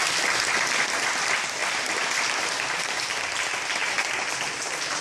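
A group of young children applauding, a steady spell of hand-clapping.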